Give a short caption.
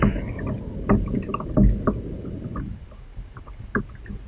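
Water lapping and slapping against the hull of a plastic sit-on fishing kayak (a Viking Profish Reload), with short knocks and a low rumble.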